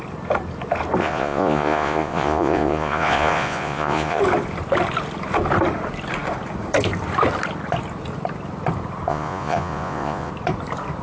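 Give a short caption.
Water slapping and lapping against the hull of a small outrigger boat.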